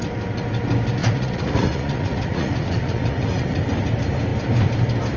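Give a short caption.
Cab of the ex-CIE A class diesel locomotive A39 running light, its General Motors diesel engine droning steadily.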